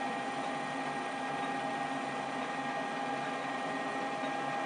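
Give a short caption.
Metal lathe, likely a Colchester Bantam, running under power feed while a tool turns down a steel bar: a steady gear whine with a constant cutting sound.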